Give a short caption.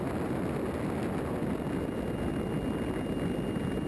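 Airborne RC electric ducted-fan jet (70 mm fan driven by a 2400 kV outrunner) heard from a GoPro riding on top of it: steady, loud rushing of fan and airflow buffeting the camera.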